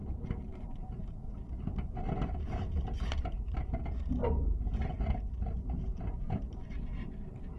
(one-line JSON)
{"title": "Culliford Tree Barrows, Dorset, UK - wire fence", "date": "2015-10-01 11:45:00", "description": "Part of the Sounds of the Neolithic SDRLP project funded by The Heritage Lottery Fund and WDDC.", "latitude": "50.67", "longitude": "-2.43", "altitude": "146", "timezone": "Europe/London"}